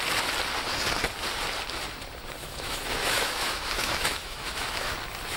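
Nylon fabric of a Snugpak Stratosphere bivi bag rustling and crinkling as it is handled and unpacked close to the microphone, in irregular swells.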